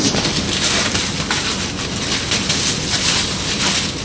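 Bubble wrap and cardboard packing being handled: an uneven run of small rustles and crinkles.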